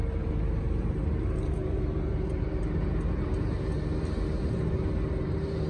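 Road noise heard inside a car's cabin while driving at highway speed: a steady low rumble of tyres and engine with a faint even hum.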